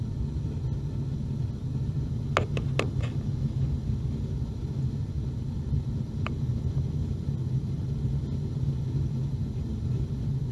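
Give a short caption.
Natural-gas water heater burner lighting.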